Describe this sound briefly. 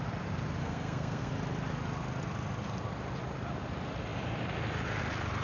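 Steady outdoor road-traffic noise.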